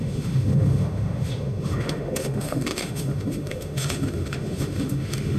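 Non-woven fabric being gathered and tied off by hand: soft rustling with a scatter of small crisp clicks, busiest through the middle.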